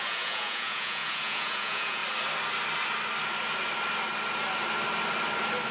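Parked coach bus idling close by: a steady running noise with a thin, constant whine over it.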